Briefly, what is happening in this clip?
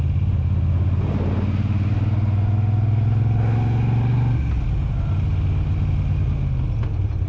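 Moto Guzzi V7 850's air-cooled transverse V-twin exhaust note through Mistral Shorts aftermarket silencers, on the move. A steady low rumble drops back and picks up again several times as the throttle is eased and reopened.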